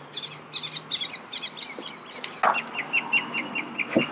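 Birds chirping and twittering in quick high notes, turning into a fast, even trill at one pitch from about two and a half seconds in. A few sharp knocks of handling come at the start, about two and a half seconds in, and near the end.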